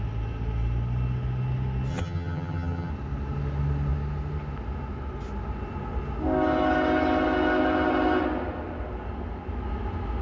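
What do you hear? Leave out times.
Approaching loaded coal train.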